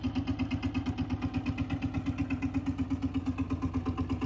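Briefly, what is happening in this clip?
Single-cylinder diesel engine of a walk-behind power tiller running steadily at a constant speed, a loud, rapid, even chugging.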